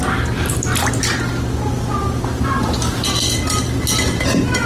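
A toddler's hands splashing and dabbling in a stainless steel dog water bowl with soaked kibble in it, with scattered clinks and taps of kibble and hands against the bowls. There is one sharper clink near the end.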